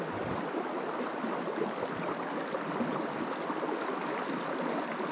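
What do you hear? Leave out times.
Fast-flowing river rushing steadily, a constant even water noise.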